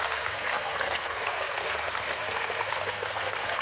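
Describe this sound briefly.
Steady running water with fine crackles throughout, like a small stream.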